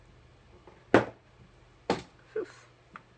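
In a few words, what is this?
aerosol spray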